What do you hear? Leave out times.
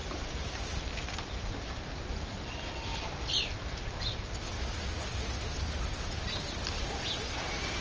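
Steady rain-like hiss of a nature ambience, with short bird chirps here and there.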